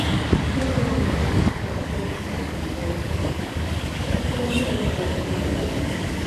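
Steady low rumble of road traffic and car engines, with faint distant voices now and then. A brief dropout comes just after the start.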